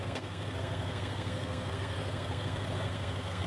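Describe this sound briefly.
Big diesel engine of a pulling semi truck running at idle after its pull, a steady deep hum that shifts slightly a couple of times.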